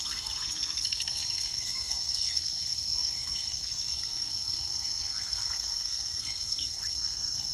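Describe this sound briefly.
A steady high-pitched insect trill, cricket-like.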